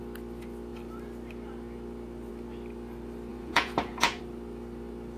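Three quick light clicks close together, about four seconds in, as a fingertip taps and handles a clear plastic blister pack on a glass tabletop. A steady low electrical hum sits underneath.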